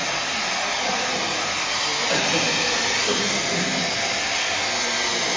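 Hand-held hot-air dryer blowing steadily onto wet watercolour paper, drying the paint.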